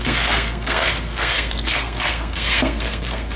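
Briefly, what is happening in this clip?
Sauce-coated kimchi cabbage scooped and pushed by a plastic-gloved hand from a wooden bowl into a storage container: soft, irregular wet rustling with the crinkle of the thin plastic glove.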